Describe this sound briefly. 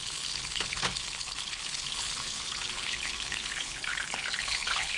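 Small whole mojarras (tilapia) frying in hot oil, a steady dense crackling sizzle.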